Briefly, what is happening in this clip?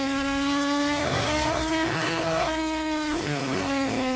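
Honda CBR929RR Fireblade's inline-four engine at race pace on track.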